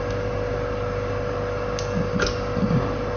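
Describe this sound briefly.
Lock pick working the pins of a brass euro cylinder under tension.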